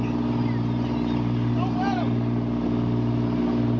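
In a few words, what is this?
boat engine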